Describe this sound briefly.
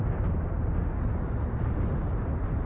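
The four RS-25 liquid-fuelled rocket engines of the SLS core stage firing steadily in a static hot-fire test. It is a continuous deep noise, heaviest in the bass, with faint crackles on top.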